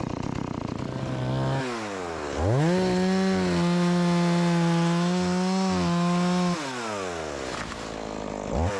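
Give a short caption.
Stihl two-stroke chainsaw cutting mango tree limbs, revved to full throttle in four bursts with the engine note sagging and wavering under load, dropping off briefly between cuts.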